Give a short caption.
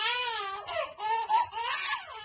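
Young infant crying.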